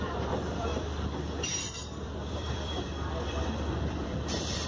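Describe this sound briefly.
A passenger train's wheels running over the rails and points at low speed, heard from an open coach door.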